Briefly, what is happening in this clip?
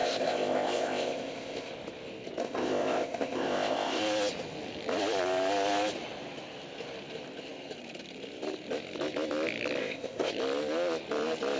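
Dirt bike engine revving hard and easing off again and again as it is ridden around a motocross track. The pitch climbs and falls repeatedly through the gears, with rough surges of loudness.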